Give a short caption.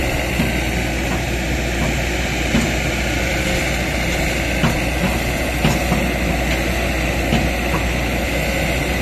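Kobelco hydraulic excavator's diesel engine running steadily while its bucket pushes into the crown of a coconut palm, with scattered short sharp clicks and knocks.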